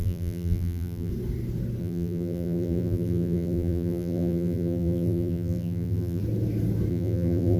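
A steady low hum with a faint rumble beneath it, holding level throughout with no clear impacts.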